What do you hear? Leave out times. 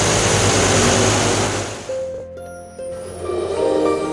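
de Havilland Canada DHC-6 Twin Otter's two turboprop engines running loud as it lands and taxis.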